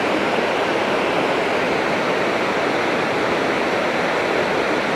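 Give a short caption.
Steady rush of water pouring over a dam spillway and tumbling through rocky rapids below it.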